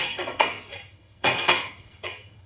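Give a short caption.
Steel hand wrench clinking on a bolt and the buggy's steel tube frame: about half a dozen sharp metallic clanks at uneven intervals as a 17 mm bolt on the front suspension is worked loose.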